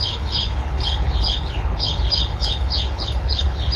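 A small bird chirping in a quick, even series of short high notes, several a second, over a faint low rumble.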